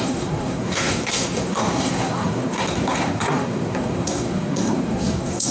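Small plastic keystone jacks and their cardboard box being picked up and set down on a tabletop: a scattering of irregular light clicks and knocks.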